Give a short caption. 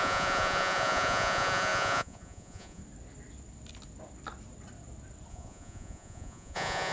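Steady machine hum with a few fixed tones, like a small electric motor or fan running.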